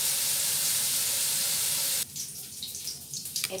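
Chicken fat sizzling steadily in a nonstick wok as it renders out its own oil, cutting off abruptly a little after two seconds in, after which a much fainter sizzle remains.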